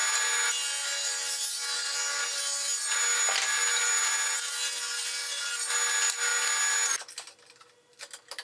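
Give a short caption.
Table saw ripping a pine strip.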